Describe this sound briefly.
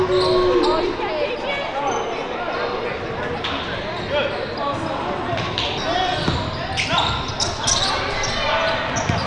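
Live court sound of a basketball game.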